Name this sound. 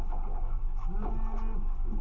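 boat motor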